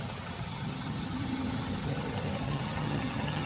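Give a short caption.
Metal lathe running as a cutting tool turns down a steel axle shaft.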